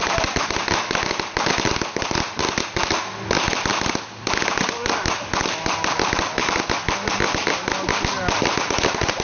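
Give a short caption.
A long strip of firecrackers going off in a rapid, continuous stream of bangs.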